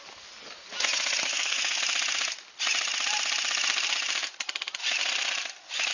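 G&G TopTech M16A3 airsoft electric gun firing full-auto: a rapid, even rattle in four long bursts with short breaks between them. The first burst starts about half a second in, after quieter rattling.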